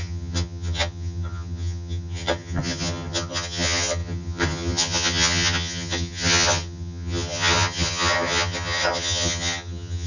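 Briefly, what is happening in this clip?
Microfiber cloth rubbing and wiping the throttle-body mounting face of the intake manifold, in uneven scratchy strokes with short pauses, to clean the surface for a new gasket.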